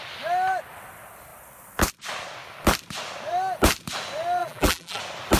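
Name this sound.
gunfire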